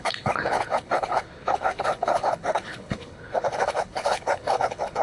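Pen writing on lined notebook paper: a run of short, irregular scratching strokes as a word heading is written out by hand, with a brief pause about three seconds in.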